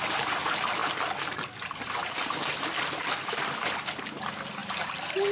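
A cloth towel being worked by hand in a plastic basin of soapy water: repeated splashing, with water trickling and dripping back into the basin as the towel is lifted.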